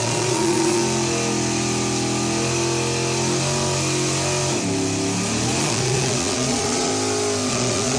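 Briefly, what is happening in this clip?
Chevy Nova's engine held at high revs through a long burnout while the rear tyres spin on the pavement, over a steady hiss.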